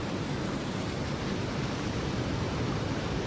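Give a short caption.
Loud, steady rushing of whitewater rapids heard from a packraft on the river, running at about 950 cfs, with spray and wind buffeting the microphone.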